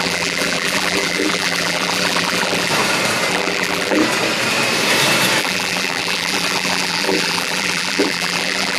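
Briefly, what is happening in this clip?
Model trains running on the layout: the steady whirr of the locomotive motors and wheels rolling on the track, with a faint whine and a few isolated sharp clicks.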